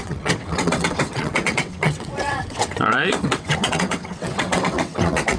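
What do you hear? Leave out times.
Sailboat anchor windlass being cranked by hand to raise the anchor, its ratchet pawl clicking rapidly in uneven spurts.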